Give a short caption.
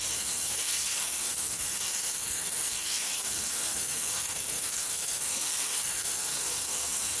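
Steam cleaner jetting steam, a steady high-pitched hiss.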